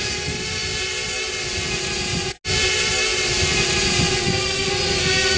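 Quadcopter drone in flight, its propellers giving a steady many-toned whine, with wind buffeting the microphone. The sound cuts out for an instant a little under two and a half seconds in.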